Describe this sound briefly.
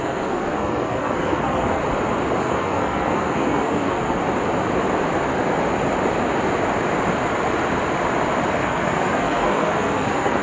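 A rushing mountain stream tumbling over rocks: a steady, even sound of white water.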